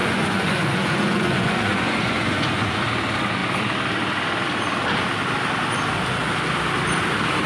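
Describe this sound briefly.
Road traffic passing on a wet road in the rain.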